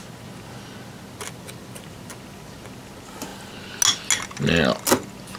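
A few faint clicks, then two sharp clicks from small hard items being handled, followed about four and a half seconds in by a short strip of masking tape pulled off its roll with a brief rasping squeal and torn off with a click.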